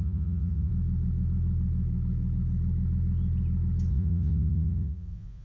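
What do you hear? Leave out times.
Car engine running steadily with a low, even hum.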